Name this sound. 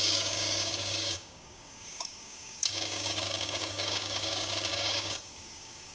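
gate opener motor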